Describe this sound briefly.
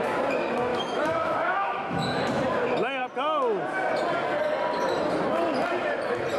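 Basketball dribbling on a hardwood gym floor, with sneakers squeaking now and then and the steady chatter of spectators echoing around the hall.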